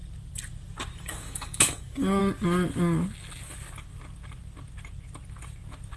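A person eating noodles: faint chewing and mouth clicks with one sharper click, then three short closed-mouth hums, "mm-mm-mm", about two seconds in, a sound of approval while chewing.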